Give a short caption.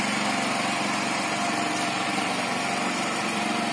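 Hecht 7100 two-wheel tractor's single-cylinder four-stroke engine of about 200 cc, running steadily under load as it pulls a trailer of firewood.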